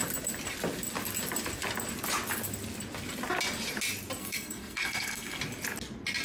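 People eating noodles noisily with their hands and mouths straight off a steel platter: irregular wet smacking and slurping, with small clinks of metal.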